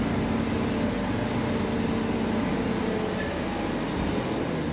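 A vehicle engine running steadily close by: a low, even rumble with a faint hum, fading slightly near the end.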